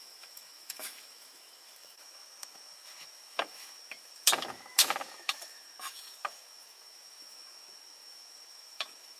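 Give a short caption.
Kitchen utensils clinking and knocking against pots and dishes at irregular intervals, over a steady high insect drone.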